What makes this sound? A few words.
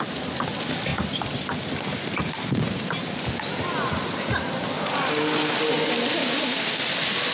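table tennis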